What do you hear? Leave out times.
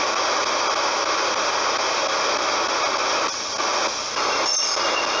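Ghost box (spirit box) radio hissing with steady static as it sweeps the band.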